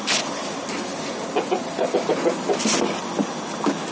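Hen clucking: a quick run of short, soft clucks starting about one and a half seconds in. A couple of sharp knocks, one about three seconds in and one at the end, stand out over the clucks.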